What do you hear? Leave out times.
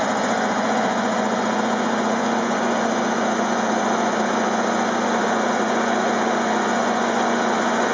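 1961 Porsche 1600 air-cooled flat-four engine running on a test stand, idling steadily.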